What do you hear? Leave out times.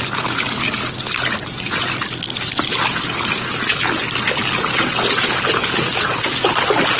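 A stream of water pouring and splashing into a metal bowl.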